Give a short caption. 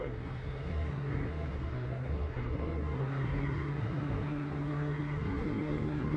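Snowmobile engine running under way on a snowy trail, its pitch rising and falling a little with the throttle.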